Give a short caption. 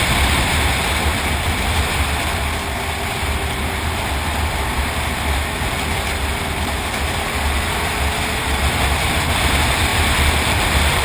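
Snowmobile engine running steadily at trail speed, its pitch wavering a little as the throttle shifts, under heavy wind rumble on the microphone.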